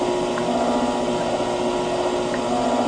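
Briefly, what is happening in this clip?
Power hammer running slowly with a steady motor hum as its dies work a high spot in a sheet-metal panel, knocking the bump down to shrink it.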